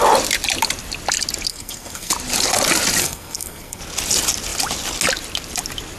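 Water splashing and dripping at the water's edge as a hooked fish is brought in to the bank, with scattered clicks and one sharp knock about four and a half seconds in.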